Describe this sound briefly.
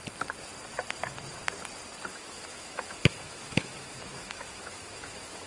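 Irregular sharp thuds and taps of footballs being struck, bouncing on artificial turf and caught during goalkeeper drills.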